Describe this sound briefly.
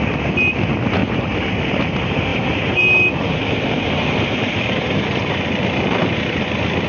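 Benelli TNT 899's three-cylinder engine running under way, its pitch climbing and dropping back several times as the bike speeds up and slows. A few short high beeps sound briefly in the traffic.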